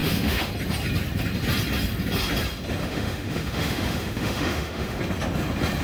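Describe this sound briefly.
Wagons of a steel freight train rolling past at close range, their wheels clattering over the rail joints in a steady run of clicks.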